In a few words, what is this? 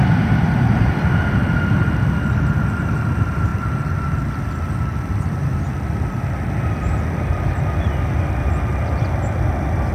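jet engine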